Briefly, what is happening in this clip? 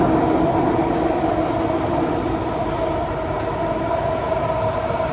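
Interior of a Kawasaki Heavy Industries & CRRC Sifang CT251 metro train running between stations: a steady rumble with a constant hum in several tones.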